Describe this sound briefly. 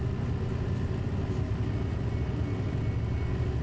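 Mercedes-Benz O405 bus's six-cylinder diesel engine running under way, heard from inside the passenger cabin as a steady low rumble.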